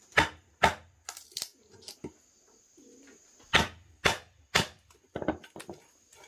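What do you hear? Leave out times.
Repeated sharp knocks struck irregularly, often in quick twos and threes, each with a dull low thud, like blows from a hand tool. A steady high-pitched drone runs underneath.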